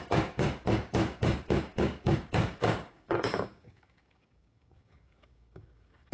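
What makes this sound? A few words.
hammer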